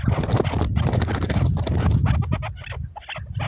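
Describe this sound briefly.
Chukar partridges calling in long runs of rapidly repeated clucking notes over a low rumble, with lulls in the calling.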